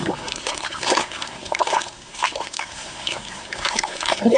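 A hooked perch thrashing and splashing at the water's surface as it is brought to hand, with irregular splashes and drips and one sharp tap about halfway through.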